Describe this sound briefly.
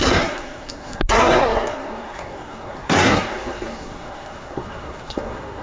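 Consumer aerial fireworks going off shot after shot, about a dozen in all.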